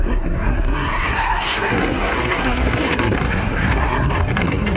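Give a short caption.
Steady road noise inside a car.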